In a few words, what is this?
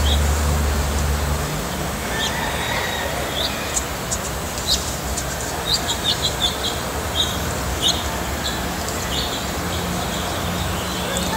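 birds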